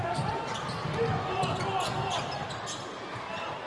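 Basketball being dribbled on a hardwood court, short irregular bounces over a steady arena crowd hum with faint voices.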